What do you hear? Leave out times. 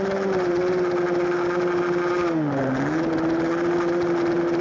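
Small four-stroke single-cylinder dirt bike engine running under riding load, heard from the rider's seat. Its revs hold fairly steady.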